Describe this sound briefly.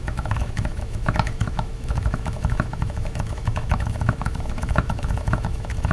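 Fast, continuous typing on a mechanical keyboard fitted with hybrid switches: Greetech lower housings, Aliaz stems, Outemu Sky tops and 78 g progressive springs, lubed on stems and tops. The keystrokes run together in a dense, even stream of clicks.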